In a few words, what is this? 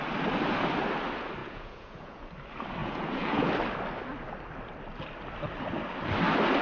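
waves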